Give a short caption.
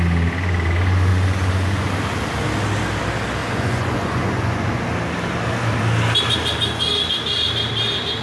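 City street traffic: vehicle engines running and passing, with occasional horn toots.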